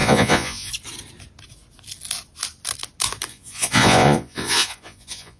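Foil booster-pack wrapper being cut open across the top with scissors and crinkled in the hands: a brief rustle, a run of short snips and clicks, then a louder crinkle about four seconds in.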